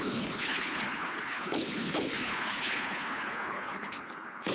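M249 light machine guns firing on a range: four sharp reports, the first right at the start, two close together a little under two seconds later and one near the end, with a long rolling echo filling the gaps between them.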